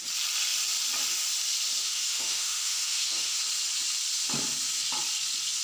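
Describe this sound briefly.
Garlic and sliced onion sizzling in hot oil in a nonstick kadai.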